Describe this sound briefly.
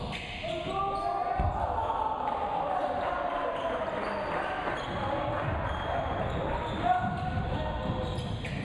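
A basketball game in a school gymnasium: a basketball bouncing on the hardwood floor as it is dribbled, with players and onlookers calling out indistinctly throughout.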